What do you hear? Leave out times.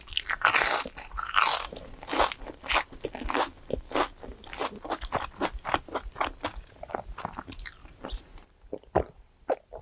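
Close-miked biting and crunching of a fried glutinous-rice cheese ball, its crisp crust crackling in quick clusters of crunches, with three heavier bouts of biting.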